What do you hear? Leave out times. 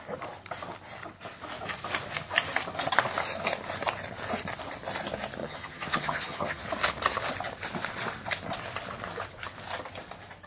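American Staffordshire terrier puppies suckling at their mother, with continuous wet smacking and clicking.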